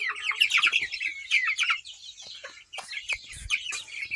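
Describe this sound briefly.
A flock of young chickens, two to three months old (Lavender Orpingtons, Salmon Faverolles and others), clucking and calling steadily while they feed.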